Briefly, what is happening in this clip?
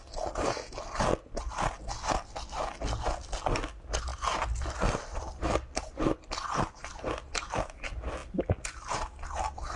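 A person biting into and chewing green porous blocks of food, close to the microphone: a dense, unbroken run of sharp crunching clicks.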